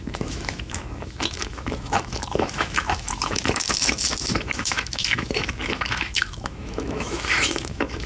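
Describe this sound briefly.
Close-miked eating of crab.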